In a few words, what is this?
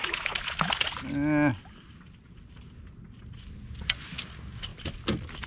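fish splash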